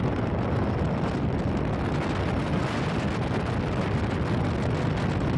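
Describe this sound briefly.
Bass boat running fast across a lake: steady wind buffeting the microphone over the drone of its outboard motor.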